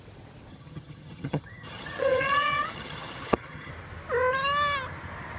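Three-week-old kitten mewing twice, two high, thin cries of under a second each. A single sharp click comes between them.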